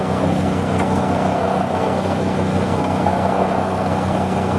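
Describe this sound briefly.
Tractor engine and the belt-driven hammer mill it powers running steadily, pulverizing dry clay into powder.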